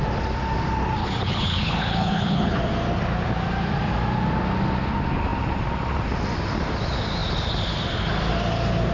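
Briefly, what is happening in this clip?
Go-kart driven hard around an indoor track, heard from the seat: a steady rumble under a motor note that rises and falls with speed.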